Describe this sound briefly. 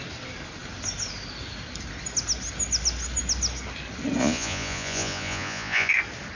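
Small birds chirping and twittering on and off throughout.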